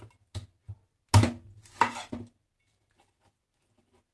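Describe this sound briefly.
Meat cleaver chopping raw chicken on a cutting board: sharp chops, some single and some in quick clusters.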